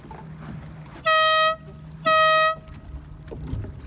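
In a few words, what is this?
horn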